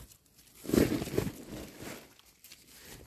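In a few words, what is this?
leaf litter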